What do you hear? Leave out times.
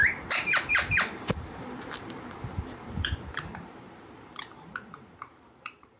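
Pet green parakeets calling.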